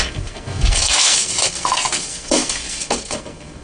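A tape measure being pulled out and handled along a model biplane's wing: a rustling scrape about a second in and a few short clicks.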